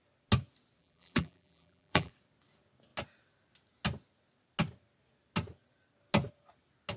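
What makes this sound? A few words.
woodworking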